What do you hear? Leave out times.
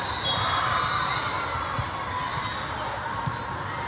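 Din of a large sports hall full of volleyball courts: steady crowd chatter and shouts, with scattered thuds of volleyballs being hit and bouncing, and a few short high squeaks.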